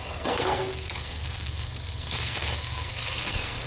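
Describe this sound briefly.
Thick ribeye steaks sizzling as they are laid with tongs on the grate over the direct fire of a Kamado Joe ceramic grill for a hard sear.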